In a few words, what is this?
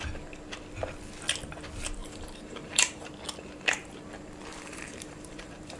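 chewing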